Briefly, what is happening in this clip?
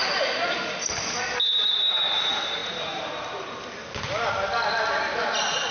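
Indoor handball match: players' shouts and calls echoing in a large sports hall, with the ball bouncing on the wooden court and short high squeals at a few points.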